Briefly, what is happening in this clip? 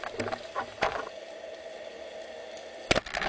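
Underwater clicks and knocks from a speargun being handled.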